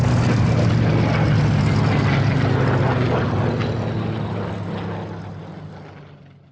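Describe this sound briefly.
Supermarine Spitfire PR.XI's Rolls-Royce Merlin V12 engine and propeller in a fly-past. The engine note sinks slowly in pitch as the aircraft passes.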